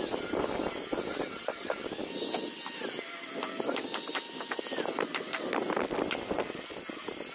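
Corded handheld electric power tool working the surface of a timber beam, throwing off wood dust. Its motor whine steps down and back up as it bites into the wood, with many sharp knocks and clicks that come thicker in the second half.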